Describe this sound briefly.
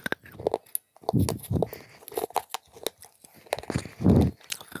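Pieces of baked clay being bitten and chewed right at a clip-on microphone: a steady run of sharp, crisp crunches, with a few louder, deeper chews.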